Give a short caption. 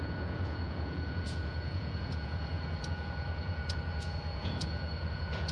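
Diesel locomotive engine running at yard switching work.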